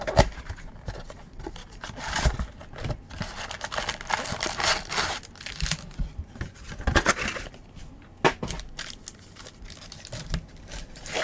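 Cardboard trading-card box being torn open and its plastic-wrapped card packs pulled out: irregular tearing, crinkling and rustling.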